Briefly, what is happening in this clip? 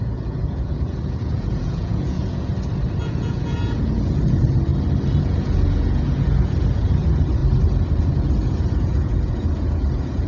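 Steady low road and engine rumble of a car driving in slow traffic among motorbikes and other vehicles.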